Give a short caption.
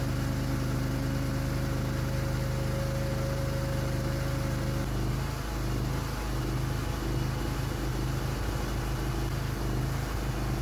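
Engine of a homemade mini excavator running steadily, driving the hydraulic pump while the boom and arm are raised and extended.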